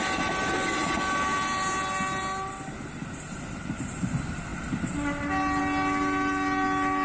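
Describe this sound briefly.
CC 203 diesel-electric locomotive sounding a long multi-note horn as it approaches.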